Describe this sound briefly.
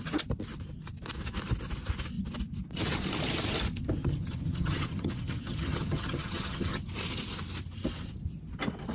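Plastic crinkling and rustling.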